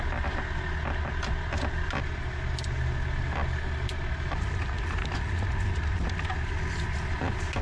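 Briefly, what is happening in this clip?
Clicks and light rattles of wire connectors and plastic dash parts being handled, over a steady low hum.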